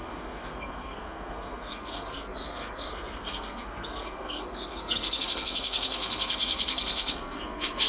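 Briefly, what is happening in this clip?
Domestic canary singing.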